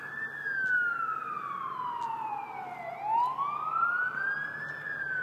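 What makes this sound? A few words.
siren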